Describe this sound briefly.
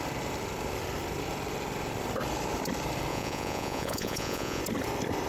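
Barthel petrol camping stove burner running with a steady hiss while its valve key clicks metallically several times.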